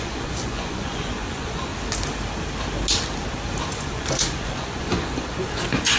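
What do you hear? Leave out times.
Steamed prawn shell being cracked and peeled apart by hand.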